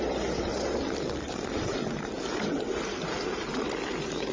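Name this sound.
watering can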